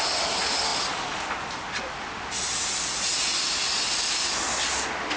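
Aerosol spray-paint can hissing in two bursts: a short one at the start that fades about a second in, then a longer, louder one from about two and a half seconds in that stops near the end.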